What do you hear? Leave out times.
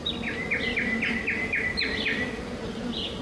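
Honey bees buzzing at the flowers, a steady low hum, while small birds chirp and trill in quick runs of repeated notes.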